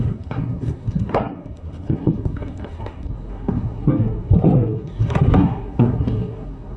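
Irregular metallic knocks and thuds as an old electric fan motor is taken apart by hand, its metal end housing pulled off the stator and the parts knocked against and set down on a concrete floor. The heaviest knocks fall between about four and five and a half seconds in.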